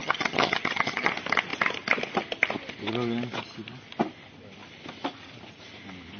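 A small group of people applauding for about three seconds, with a short spoken phrase just after the clapping stops.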